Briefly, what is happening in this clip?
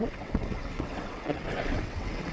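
Mountain bike rattling over a rough trail at speed: tyres rolling on dirt with a steady run of knocks and clatters as it hits roots and rocks.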